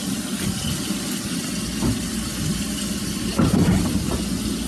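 Kitchen faucet running steadily into the sink, left on so the water runs hot. A few clunks about three and a half seconds in.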